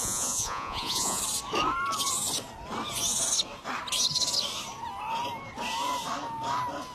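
Short animal calls repeating, each rising and falling in pitch, with recurring bursts of hiss.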